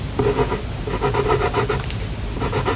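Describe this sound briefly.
Coloured pencil scratching faintly on toothy mixed-media paper in quick runs of small circular strokes.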